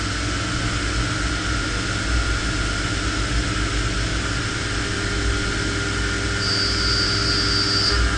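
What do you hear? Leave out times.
CNC vertical machining center milling a V8 engine adapter plate, with the spindle and cutter running steadily under coolant spray.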